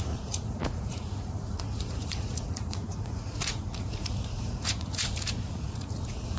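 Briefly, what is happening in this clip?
Plastic clicks and clacks of a Pyraminx puzzle's layers being turned by hand, coming irregularly with a few sharper snaps among them.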